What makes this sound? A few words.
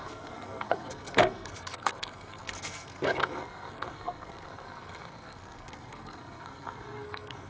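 wall clock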